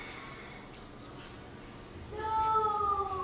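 A woman's long, drawn-out whimpering "nooo" that slowly falls in pitch, a pained reaction to the sting of 30% glycolic acid on her face. A brief short vocal sound comes just as it begins.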